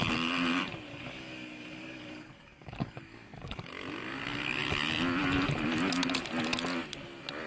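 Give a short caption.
Motocross bike engine revving up and easing off again and again as it is ridden around a dirt track, the pitch rising and falling with the throttle.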